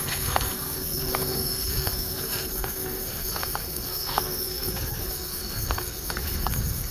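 Night insects, crickets, chirring steadily in a continuous high chorus, with scattered light ticks and rustles through it.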